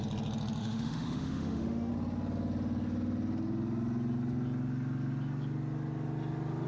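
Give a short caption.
A loud car engine running close by at a steady speed.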